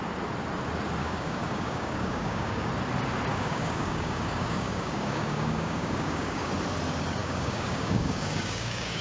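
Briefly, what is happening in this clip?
Steady traffic on a busy road: cars and motorcycles driving past close by, each passing vehicle swelling the tyre and engine noise.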